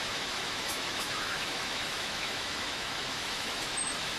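Steady rain falling on a tent, an even hiss, with a few faint clicks.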